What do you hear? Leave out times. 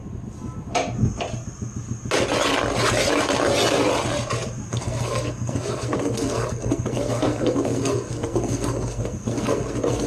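A metal ladle stirring melting butter in a metal pan, scraping and clinking against the pan's sides and bottom, with frequent sharp clicks.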